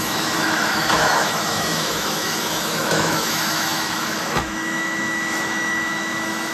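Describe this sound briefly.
1991 Numatic Henry HVR200 vacuum cleaner running steadily with a motor whine while its floor tool is pushed over a rug.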